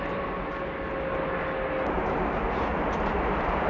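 Large jet airliner landing: its engines give a steady whine over a rushing noise, and the whine fades out about halfway through while the rush goes on.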